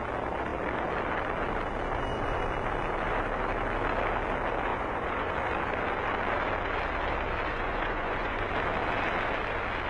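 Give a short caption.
Steady rushing noise of wind and road on the microphone of a moving vehicle, with a low hum underneath.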